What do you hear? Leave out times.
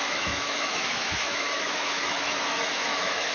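Handheld hair dryer blowing steadily, with a faint steady hum under the airflow.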